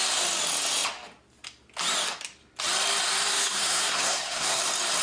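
Cordless drill boring out a stud hole in an exhaust manifold through a drill guide, run in short bursts: about a second of drilling, a pause, two brief blips, then a longer run of nearly three seconds. The drill is started and stopped by hand so the bit doesn't bind as it cuts through.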